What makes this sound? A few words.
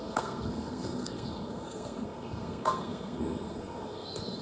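wood splitting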